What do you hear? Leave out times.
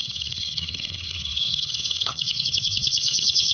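A small bird singing. It starts with a buzzy trill.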